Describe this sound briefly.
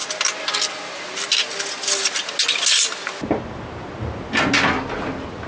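Sharp metal clicks, clinks and knocks from work on a pickup's steel tailgate and its hardware.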